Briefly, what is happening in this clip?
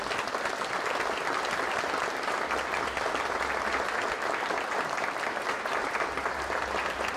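Audience applauding.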